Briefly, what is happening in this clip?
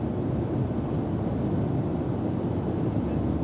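Steady cabin noise of a Boeing 737-800 in flight, jet engines and rushing airflow as heard from a passenger seat.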